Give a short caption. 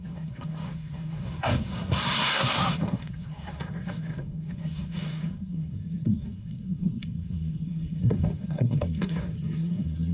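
Scattered light taps and clicks of hands handling a phone and a glue tube on a work mat.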